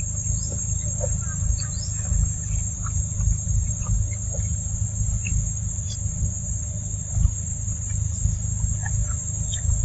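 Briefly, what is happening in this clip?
Monkeys eating papaya, with scattered soft clicks and smacks of chewing and handling the fruit, over a steady high-pitched insect drone and a constant low rumble.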